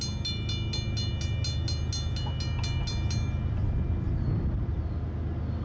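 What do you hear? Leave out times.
Canadian Pacific freight locomotive horn sounding the grade-crossing signal: long, long, short, long, the last blast loudest as the lead unit comes close, over the steady rumble of the train's diesel engines.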